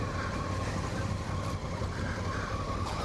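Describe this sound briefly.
Honda Africa Twin's parallel-twin engine running as the bike is ridden over a gravel forest track.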